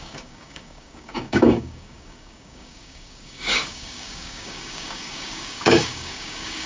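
A heating system being started up again after a pipe repair: three sharp knocks, the first the loudest, then from about halfway a steady hiss of water and air rushing into the pipes.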